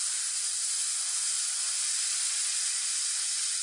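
Eastwood Versa Cut 60 air plasma cutter cutting through a grade 8 steel bolt: the torch's arc and air jet give a loud, steady hiss.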